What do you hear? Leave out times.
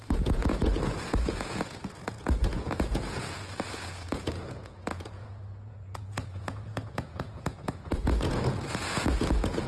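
Fireworks going off: a dense, rapid crackle of many small pops, with heavier booms among them.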